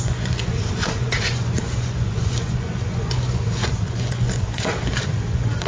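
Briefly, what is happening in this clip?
Tarot cards being drawn and laid onto a tabletop: a few scattered light taps and slaps of card on the table, over a low steady hum.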